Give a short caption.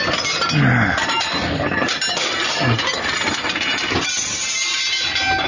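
Metal parts clinking and clattering irregularly as they are rummaged through and shifted about.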